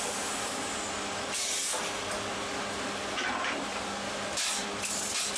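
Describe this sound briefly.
Sawmill line running: a steady machine hum under constant mechanical noise.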